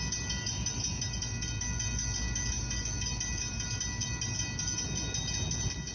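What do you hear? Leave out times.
Union Pacific freight train rolling slowly through a grade crossing. The crossing's Griswold mechanical bells ring steadily throughout.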